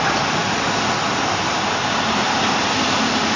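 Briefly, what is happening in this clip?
Kobelco long-reach demolition excavator running while it tears down brick masonry.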